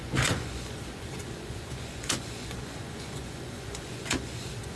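Stiff chrome trading cards clicking as they are flipped through by hand: three short, sharp clicks about two seconds apart, over a faint low hum.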